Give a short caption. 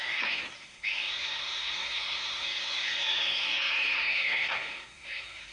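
Corded electric drill boring holes through a sheet-steel car body repair panel for plug welding, its high motor whine sagging in pitch as the bit bites.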